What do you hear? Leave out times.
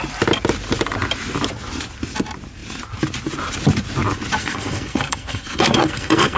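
Irregular clicks, knocks and rustling from gloved hands working the clutch pedal assembly loose under the dashboard of a BMW E92 M3.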